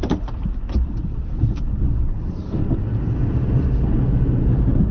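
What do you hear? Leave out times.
GMC pickup truck plowing snow.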